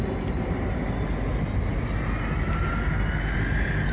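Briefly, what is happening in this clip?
Electric scooter's AVAS loudspeaker playing its artificial warning sound, a steady vehicle-like hum with faint tones that glide up and down in pitch as the scooter moves.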